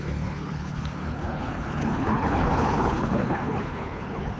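Road traffic: a vehicle passes, growing louder about two seconds in and fading toward the end, over a steady low hum.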